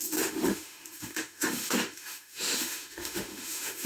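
A small cardboard box being handled and opened by hand: a few sharp cardboard crackles and taps in the first two seconds, then softer rustling of the packaging.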